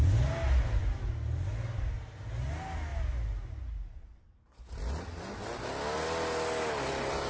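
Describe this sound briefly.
Motor vehicles driving past one after another, the engine sound swelling and fading several times.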